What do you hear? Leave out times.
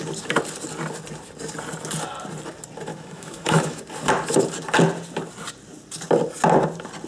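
Irregular light clicks, taps and rustles of hard plastic as an HID igniter and its wire are worked loose and fished out of a headlight housing.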